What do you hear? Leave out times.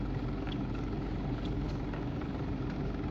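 Steady machine hum from a powered-on ISA T3000 transformer test set, with a few sharp clicks from its controls being worked.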